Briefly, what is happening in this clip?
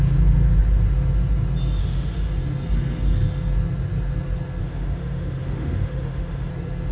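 A steady low machine rumble from the repair bench.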